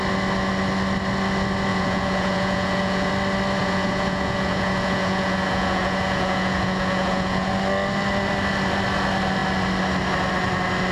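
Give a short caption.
2015 BMW S1000RR's inline-four engine running at a steady cruise.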